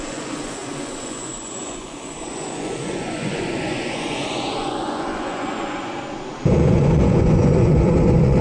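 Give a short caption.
Model jet turbine engine taken from an RC plane, running kerosene, with a steady high whine.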